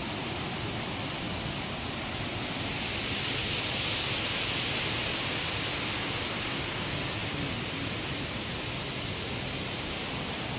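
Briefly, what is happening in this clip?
Waterfall cascading over sloping rock.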